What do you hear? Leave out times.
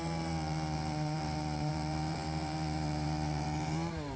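Stihl chainsaw held at full throttle with a steady high engine note.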